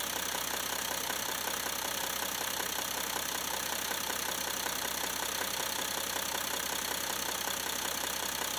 Sound effects > Vehicles
dv6 idle outside
Diesel V6 engine idling, taken outside the car with the hood open (~1m away). Recorded with my phone.
car, diesel, engine, idle, motor, v6